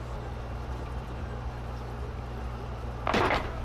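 A steady low hum with a faint hiss under it. Near the end comes a short burst of handling noise as a brass-nozzled air blow gun is picked up and worked with.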